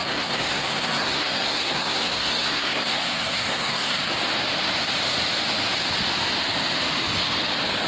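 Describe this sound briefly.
Waterfall pouring into its pool: a steady, unbroken rush of falling water with a bright hiss.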